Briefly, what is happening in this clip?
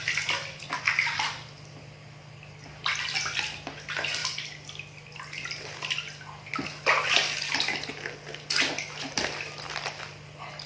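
Water splashing and sloshing in a small plastic baby bathtub as a baby monkey is dipped and washed by hand, in three bouts.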